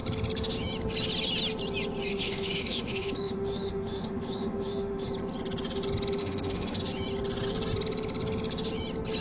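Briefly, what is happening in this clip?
Sparrow chirping played back as a trapping lure call.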